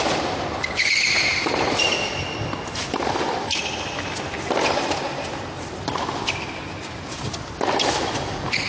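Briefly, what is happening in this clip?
Tennis ball struck back and forth with racket strokes in a long baseline rally on a hard court.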